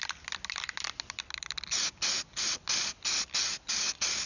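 Aerosol rattle can of red oxide primer, first shaken with its mixing ball clattering rapidly, then sprayed from about one and a half seconds in as short hissing bursts, roughly three to four a second.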